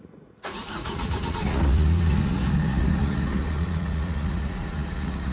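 Zenos E10 S's turbocharged 2.0-litre Ford EcoBoost four-cylinder starting: it catches suddenly about half a second in, its revs flare up briefly, then it settles into a steady idle.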